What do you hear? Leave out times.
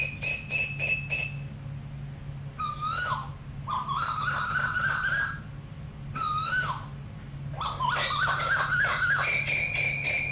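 Asian koel calling: runs of short whistled notes that rise in pitch, repeated several times, with other small birds chirping higher between them, over a steady low hum.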